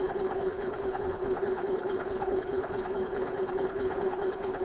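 Elna eXperience 450 computerised sewing machine stitching decorative stitch 22 at a steady speed: an even motor hum with a fast, regular chatter of needle strokes.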